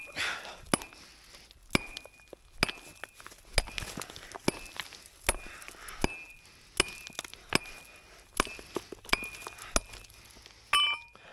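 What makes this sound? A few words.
hammer on stone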